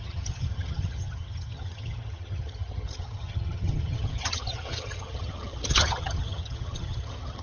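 Lake water trickling and splashing, with two short, sharper splashes about four and a half and six seconds in, over a low, uneven rumble.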